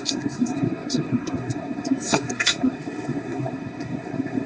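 Stack of chrome trading cards handled and flipped through by hand: faint scratchy sliding of card on card with scattered sharp clicks of card edges, the two loudest clicks about two and two and a half seconds in.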